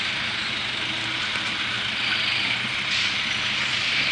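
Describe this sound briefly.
Nissan Jonga jeep's engine running steadily as it drives over a ploughed field.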